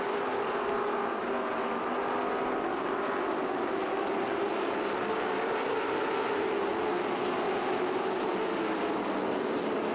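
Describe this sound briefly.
Engines of a field of racing pickup trucks running laps on an asphalt oval. It is a continuous engine sound whose pitch falls and rises again in slow waves as the trucks brake into the turns and accelerate out.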